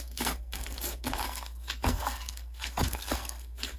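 Hands squeezing and stretching a fluffy white-and-pink slime, giving irregular crackling, squishing clicks as air pockets in it pop.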